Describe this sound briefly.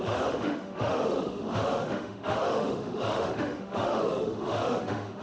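Group Sufi dhikr chanting.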